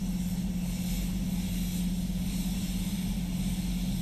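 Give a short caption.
Spray booth running with a steady low hum, under the hiss of compressed air from an Avalon A-50 spray gun laying red paint onto a bumper.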